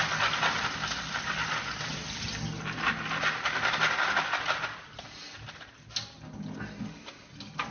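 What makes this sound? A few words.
water tap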